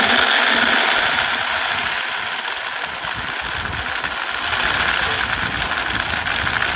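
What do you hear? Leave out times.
Dry beans poured in a steady stream from a plastic basin into a plastic bucket below, as a dense rattling hiss.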